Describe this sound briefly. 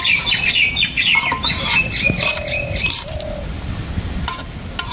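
Metal spatula scraping and clinking against a steel karai as potato and cauliflower are stirred, sizzling in oil over a wood fire.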